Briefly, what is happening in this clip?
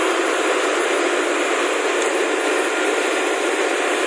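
Loud, steady machinery noise of a ship's engine room, an even din that does not change.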